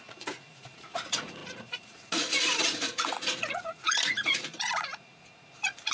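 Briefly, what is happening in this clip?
Welded steel cart frame and a steel sheet being handled on a metal workbench: irregular clanks and squeaking metal-on-metal scrapes.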